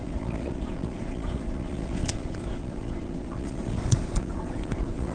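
Hands smoothing and pinning layers of quilt top, batting and backing with straight pins: faint fabric rustling with three small sharp ticks, over a steady low room hum.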